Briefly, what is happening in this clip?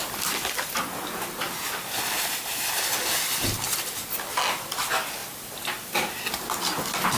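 A person chewing ravioli close to the microphone, with mouth sounds and scattered sharp clicks and taps.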